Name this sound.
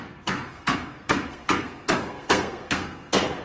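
footsteps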